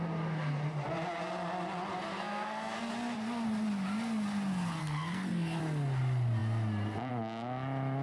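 Peugeot rally car's engine under hard driving through a corner, the pitch rising and falling with the throttle, sinking low, then climbing steadily about seven seconds in as the car accelerates away. Tyres scrabble on loose gravel.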